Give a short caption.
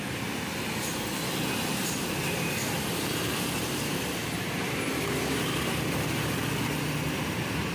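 Highway traffic: diesel trucks and motorcycles passing close by, engines running.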